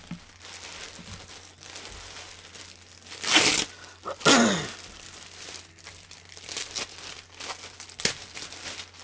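Packaging crinkling and rustling as a hockey jersey is handled and pulled from a shipping box, with two louder rustles about three and a half and four and a half seconds in.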